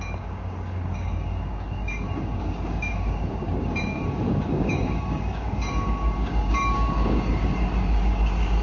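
Two Norfolk Southern six-axle diesel-electric locomotives passing close by without a train. Their engines rumble, louder as they draw alongside and fading near the end. Their wheels click over the rail joints about once a second, with a brief high squeal partway through.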